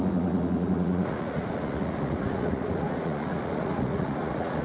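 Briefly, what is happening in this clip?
Passenger boat under way: a steady rushing of churned water from its wake over the constant drone of its engine.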